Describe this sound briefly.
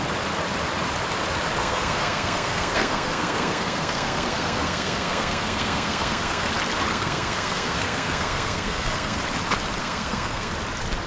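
Small mountain creek running over rocks: a steady rush of water.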